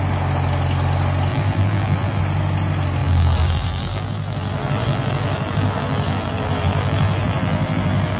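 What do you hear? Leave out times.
1947 Farmall H tractor's four-cylinder engine running while the front-end loader works. The engine note shifts up and down several times as load and throttle change.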